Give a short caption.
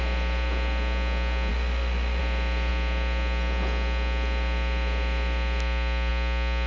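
Steady low electrical mains hum from the sound system, with no one speaking.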